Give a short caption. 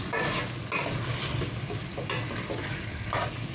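A black plastic spatula stirs and scrapes chicken pieces frying with spices in a steel pot, making short scraping clicks over a light sizzle.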